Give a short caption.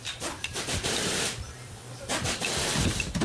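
Body hammer tapping out the steel wheel-arch panel of a Hyundai Santa Fe in quick, rhythmic strikes, a body shop straightening accident damage. Stretches of steady hiss break in.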